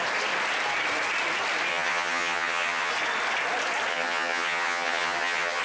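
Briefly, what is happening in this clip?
Audience applauding steadily, with a few voices in the crowd.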